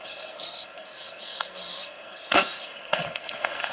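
A compound bow shot: one loud sharp crack of the bow releasing about two and a half seconds in, then a fainter knock about half a second later as the arrow strikes the bull elk at 44 yards. Small birds chirp faintly before the shot.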